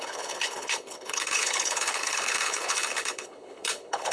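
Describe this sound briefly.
Steel parts of a clay-target trap frame being handled and bolted together: irregular metal clicks, knocks and clatter from the frame pieces and hand tools.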